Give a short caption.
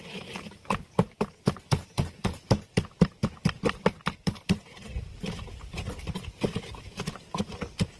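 Wooden pestle pounding red chilies in a wooden mortar.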